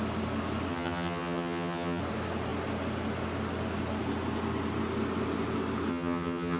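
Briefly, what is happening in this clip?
Boatyard travel lift's engine running steadily.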